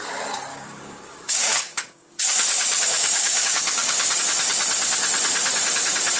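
Heavy-duty pneumatic impact wrench hammering on a truck wheel's lug nuts: a short burst about one and a half seconds in, a brief blip, then a continuous rapid hammering from about two and a half seconds on.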